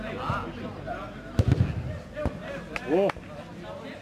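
Players' voices calling out across a sand football pitch, broken by a few sharp thumps a little past halfway, then one loud rising-and-falling shout near the end.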